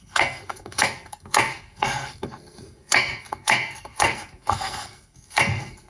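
Kitchen knife chopping apple quarters into rough chunks on a plastic cutting board: sharp knocks of the blade through the fruit onto the board, roughly two a second with a couple of short pauses.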